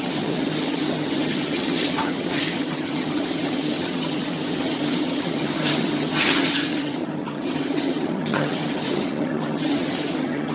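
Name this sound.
spray gun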